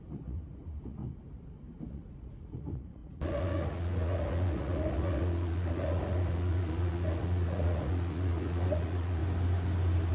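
Running noise of the Blue Symphony limited express train heard inside the car: a steady low rumble with a constant hum. It grows louder about three and a half seconds in and drops back near the end.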